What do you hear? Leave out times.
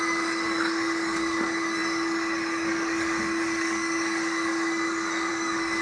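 Industrial stainless-steel drum vacuum cleaner running steadily: a constant motor whine over rushing air.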